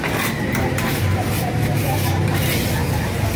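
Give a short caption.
Scattered light knocks and taps over a quiet, steady low background hum.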